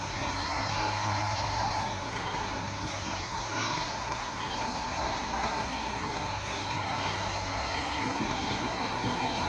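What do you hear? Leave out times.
B-double (superlink) truck reversing, its diesel engine running steadily at low revs, with its reversing alarm sounding repeatedly over the engine.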